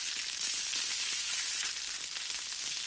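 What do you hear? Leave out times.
Fish frying in cod liver oil in a pan on the stove.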